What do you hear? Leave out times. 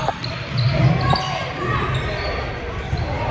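Basketball bouncing on a hardwood gym floor amid the shouts of players and spectators, all echoing in a large gym.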